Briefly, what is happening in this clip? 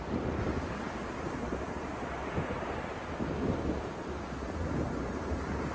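Ocean surf breaking and washing up the beach in a continuous roar, with a heavy rumble of wind on the microphone.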